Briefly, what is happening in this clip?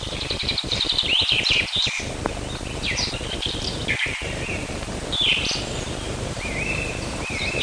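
Songbirds singing: a run of short chirps, trills and quick up-and-down whistles, one phrase after another, over a steady hiss.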